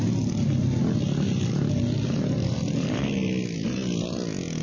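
Several motocross dirt bike engines revving as the bikes race the track, their pitches rising and falling and overlapping.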